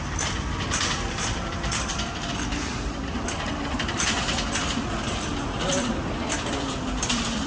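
Wire shopping cart rolling over a concrete floor, its wheels rumbling steadily while the basket rattles with irregular sharp clinks, the loudest about half a second in and again halfway through. Faint voices in the background.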